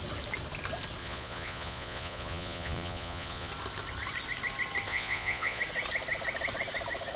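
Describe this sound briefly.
Water trickling steadily from a small paludarium waterfall.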